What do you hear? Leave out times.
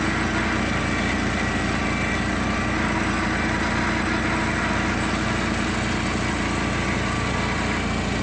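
Engine of a Norwood HD36 hydraulic portable bandsaw mill running steadily as the band blade cuts through a large log.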